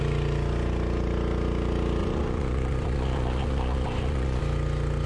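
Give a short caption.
Briggs & Stratton 3,000 PSI gas pressure washer running steadily under load.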